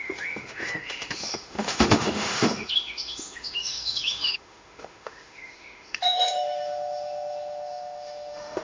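Bird chirps, a short loud noisy burst about two seconds in, then a bell-like chime about six seconds in: two steady tones struck together, ringing and slowly fading.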